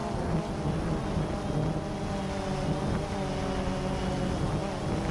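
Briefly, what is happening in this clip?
Multirotor drone's electric motors and propellers buzzing close to its onboard camera's microphone, the pitch wavering up and down as the throttle changes.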